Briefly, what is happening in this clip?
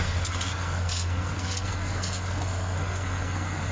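Plasser & Theurer 08-16 multiple tie tamper running steadily with a low drone while tamping the track.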